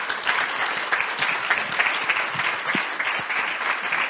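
Congregation applauding: many people clapping together in a steady, dense applause.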